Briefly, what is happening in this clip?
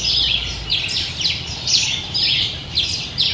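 Dawn chorus: many birds singing at once, a dense, unbroken chatter of high-pitched chirps and trills.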